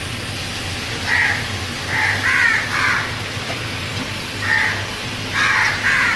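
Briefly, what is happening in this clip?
Crows cawing several times in short runs of two or three, over a steady background hiss.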